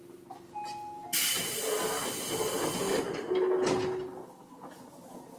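Tobu 9000 series commuter train: a sudden loud hiss of compressed air starts about a second in and lasts around two seconds, a pneumatic air release on the train, before settling back to a quieter background.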